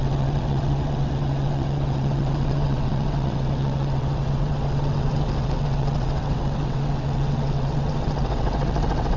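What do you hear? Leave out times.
Helicopter in flight heard from inside the cabin: the steady drone of the rotor and turbine engine, with a strong, even low hum under a broad rushing noise.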